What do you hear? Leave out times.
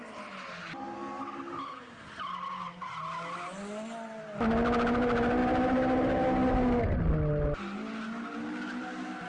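Naturally aspirated 20-valve 4A-GE four-cylinder of a Toyota AE86 Trueno revving up and down over and over as the car slides, with tyres skidding and squealing on damp pavement.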